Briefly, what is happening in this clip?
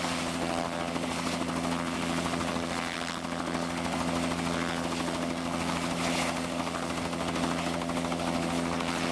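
Turbine medical helicopter running on the ground with its rotor turning: a steady engine whine and rushing hiss.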